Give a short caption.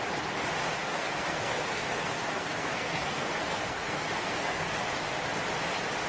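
Heavy thunderstorm rain falling on the leaves of a flowering pomegranate tree, a steady, even hiss that stays unchanged throughout.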